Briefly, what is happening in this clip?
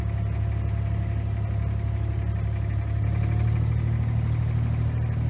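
Boat engine running steadily, heard from aboard as the boat crosses the water.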